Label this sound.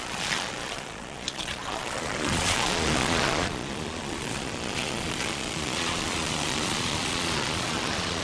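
surf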